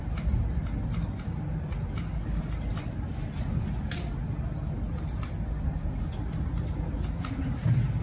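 Barber's scissors snipping hair in quick, irregular runs of cuts, over a steady low room hum. A brief low sound comes near the end.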